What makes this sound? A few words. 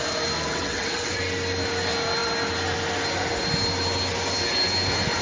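hum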